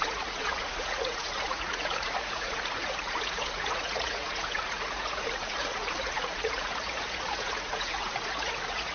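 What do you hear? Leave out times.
Calm river water flowing steadily, an even, unbroken rush with fine trickling detail.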